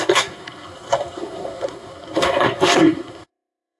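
Sheet-metal case of a CD player being slid over its chassis and settled into place: light scrapes and knocks, then a louder clatter of metal knocks about three seconds in, after which the sound cuts off abruptly.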